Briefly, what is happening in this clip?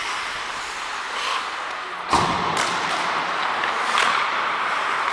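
Ice hockey play.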